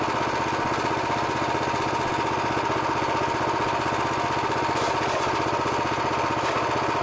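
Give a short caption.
Portable band sawmill's petrol engine running steadily.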